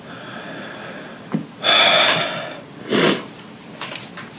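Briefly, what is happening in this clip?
A man breathing hard and in pain from the burn of a Carolina Reaper pepper: short, sharp breaths at irregular intervals.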